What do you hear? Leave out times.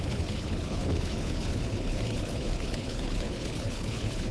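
Inside a car driving on a wet road in heavy rain: a steady low rumble of engine and tyres with the hiss of rain and spray on the windshield and body.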